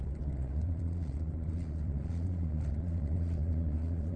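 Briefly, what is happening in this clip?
A boat motor running steadily, with a thin steady whine coming and going and light rattling and a few sharp clicks over it.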